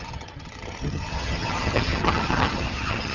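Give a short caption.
Mountain bike rolling fast down a dirt singletrack: a steady rushing noise of tyres on dirt, with the bike rattling and sharp knocks over bumps.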